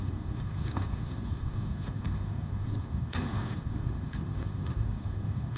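Stainless steel folding deployant clasp on a Zenith watch strap being worked by hand: two sharp metallic clicks about two and a half seconds apart as it opens and snaps shut, with a few fainter ticks between.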